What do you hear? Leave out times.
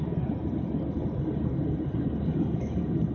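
Steady drone of a Boeing 737's jet engines and rushing air, heard inside the passenger cabin by the wing during the climb after takeoff. It stays loud and even.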